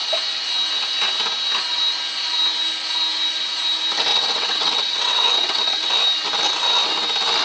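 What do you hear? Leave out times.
Electric hand mixer (FIRST brand) running steadily, its twin wire beaters whirring through thick waffle batter in a glass bowl, with irregular light clicks and scrapes as the beaters touch the bowl.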